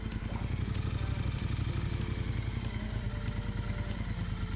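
Triumph Bonneville T120's 1200 cc parallel-twin engine running at low revs with a steady low pulse as the bike pulls up and stops.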